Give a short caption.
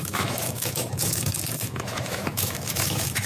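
Wooden hexagonal colored pencils clicking and tapping against each other as they are pulled from a cardboard box and laid in a row on wax paper, with light rustling of paper and cardboard.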